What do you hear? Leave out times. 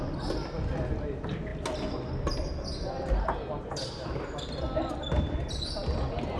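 Badminton rackets striking shuttlecocks on several courts at once, a rapid irregular run of sharp clicks, with players' voices echoing in a large sports hall.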